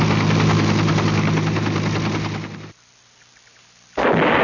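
Helicopters flying, a steady engine and rotor drone that cuts off abruptly about three seconds in. After a second's near silence, loud artillery fire begins near the end.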